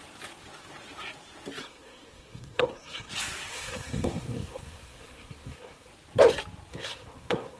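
A metal ladle scraping and knocking against a wok as a thick sauce is stirred, in a run of short, sharp, irregular sounds, the loudest about six seconds in.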